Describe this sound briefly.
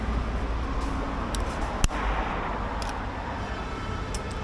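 Steady rumble of street traffic.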